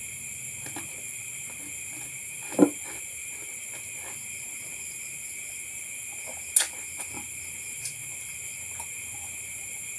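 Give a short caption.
Handling sounds at a table while snacking: a few scattered knocks.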